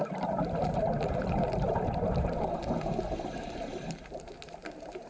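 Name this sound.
water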